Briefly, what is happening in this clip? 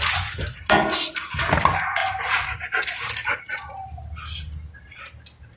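A dog moving about right at the microphone.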